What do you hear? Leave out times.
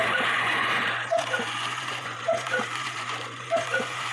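Antique count-wheel cuckoo quail clock movement running.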